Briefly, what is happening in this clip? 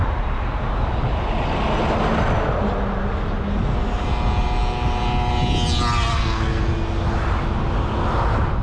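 Road noise from a moving car: steady tyre and wind rumble.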